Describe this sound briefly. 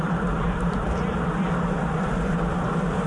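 Wind rushing over the microphone of a camera on a racing bicycle moving at speed, mixed with tyre and road rumble.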